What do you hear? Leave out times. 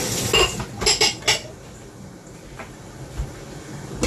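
Metal kitchenware clanking.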